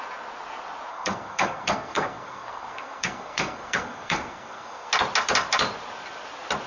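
Sharp metal-on-metal taps, about sixteen in irregular clusters, from hammering on the cutter bar of a Fortschritt E303 self-propelled mower while its broken knife is repaired.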